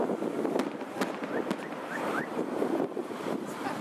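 Fireworks going off, several sharp bangs in the first two seconds and a few short rising whistles, over a steady noise of traffic passing.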